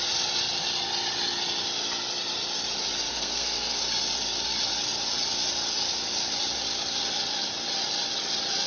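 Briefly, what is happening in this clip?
Pneumatic polyurea cartridge spray gun spraying coating, a steady high hiss of compressed air that runs on without a break, with a faint steady hum beneath it.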